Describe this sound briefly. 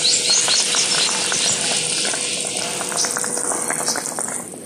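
Thin sugar syrup bubbling and crackling in an iron kadhai around paneer discs for rasmalai.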